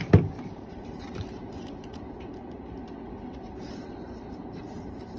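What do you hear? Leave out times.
Pencil scratching and tapping as it marks a lure blank held in the hand.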